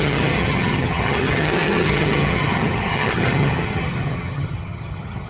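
Mercedes-Benz GLS 350d's 2.9-litre six-cylinder diesel, in Comfort mode, revved from idle in several short blips that each rise and fall back. The loudest rev comes about one and a half seconds in.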